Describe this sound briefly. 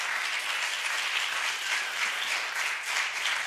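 Audience applauding.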